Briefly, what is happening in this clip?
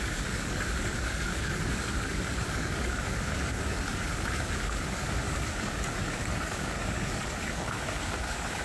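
Steady rushing of water flowing through a shallow, rocky garden stream.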